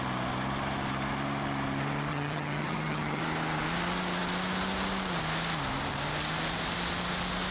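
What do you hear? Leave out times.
6.7 Cummins turbo-diesel race engine running hard under load, its pitch climbing and dropping several times through gear changes and corners.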